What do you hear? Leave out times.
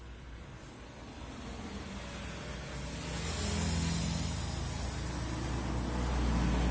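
A motor vehicle passing by.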